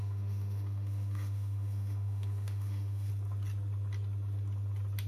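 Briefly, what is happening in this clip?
A loud, steady low hum with a few faint clicks and crinkles of plastic as an egg is peeled by hand.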